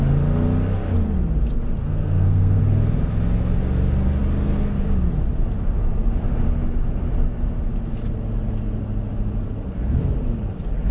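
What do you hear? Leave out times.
A 6.5 L Detroit turbo diesel V8 running through a muffler-less four-inch exhaust, heard from inside the cab while the truck accelerates. The engine note climbs in pitch and drops back at each upshift, several times over.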